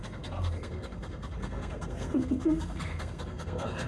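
A dog in a plastic recovery cone panting rapidly and evenly, close up. Two short vocal sounds come a little past the middle.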